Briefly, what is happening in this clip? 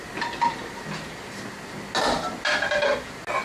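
Enamel pot lids and a metal spoon clanking and clinking against enamel pots, in scattered knocks with a few short rings.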